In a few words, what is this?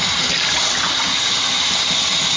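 water tap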